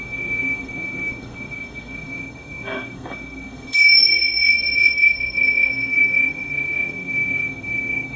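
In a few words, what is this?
bells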